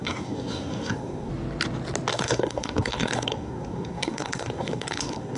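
Paper wrapper crinkling and crisp pastry crunching as a wooden spoon breaks into it: a few faint crackles, then a dense burst of crackling about two seconds in, trailing off into scattered sharp crackles.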